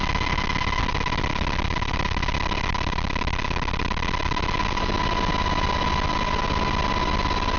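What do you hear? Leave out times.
Aircraft engine noise heard from inside the cabin: a loud, steady drone with a constant high whine that does not change.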